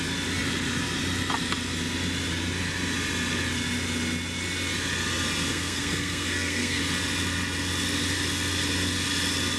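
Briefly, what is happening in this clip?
Claas Jaguar 960 forage harvester chopping ryegrass, with Fendt tractors hauling trailers beside it: a steady, loud engine and machinery drone with a deep hum.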